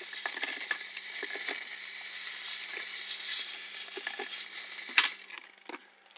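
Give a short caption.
Handheld steam cleaner jetting steam onto an iced-up refrigerator evaporator coil: a steady hiss.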